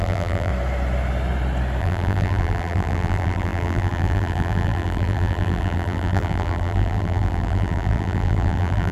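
Diesel engine of a tracked excavator running steadily as it works demolition rubble, a deep, even hum.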